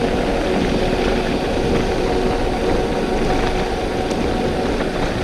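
Mountain bike rolling fast down a gravel forest road: tyre crunch and rumble on the loose surface, with wind on the microphone and a steady hum underneath.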